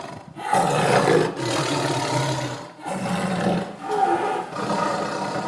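Lion roaring: a run of long roars, each about a second, with short breaks between them.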